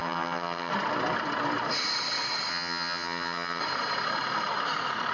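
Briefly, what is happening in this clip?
Recorded diesel engine idling from a DCC sound-fitted 00 gauge model locomotive, played through its small onboard speaker over crowd chatter.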